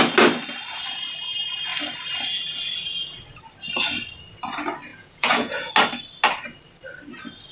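Wooden spatula stirring a thick moong dal curry in a non-stick frying pan, with short knocks and scrapes against the pan, clustered from about three and a half seconds in. Two sharp clinks against the pan come just after the start and are the loudest sounds.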